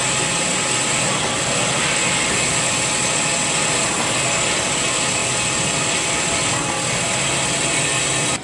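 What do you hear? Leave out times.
Band-saw log cutter for toilet-paper rolls running steadily, its blade slicing a paper log into rolls: a loud machine noise with steady high-pitched tones.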